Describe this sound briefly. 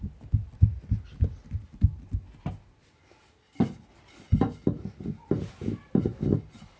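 Dough being pressed by hand and rolled out with a wooden rolling pin on a metal tray.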